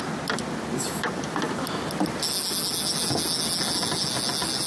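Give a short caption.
Fly reel's click-and-pawl drag.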